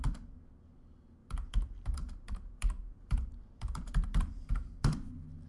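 Typing on a computer keyboard: a few keystrokes, a pause of about a second, then a quick uneven run of keys ending in one harder stroke about five seconds in.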